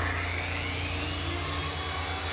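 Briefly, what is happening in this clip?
Handheld machine polisher running on a car hood's paint.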